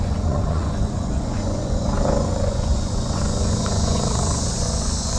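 Small propeller-driven experimental plane flying overhead, its engine giving a steady droning hum, with insects buzzing steadily in the background.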